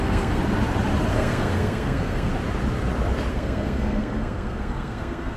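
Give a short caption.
Street tram running past close by on its rails.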